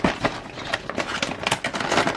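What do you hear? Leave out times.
Thick plastic outer bag of a military field ration crinkling and crackling as it is handled and pulled open.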